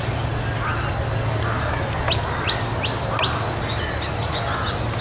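Outdoor ambience of small birds chirping with short, quickly falling notes, several in a row, over a steady high-pitched whine and faint distant voices. A single sharp click about three and a half seconds in is the loudest sound.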